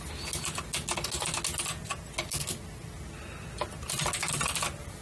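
Typing on a computer keyboard: a quick run of keystrokes for about two seconds, a pause, then another short flurry of keys about four seconds in.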